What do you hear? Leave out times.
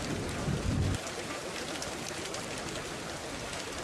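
Steady rain with rolling thunder.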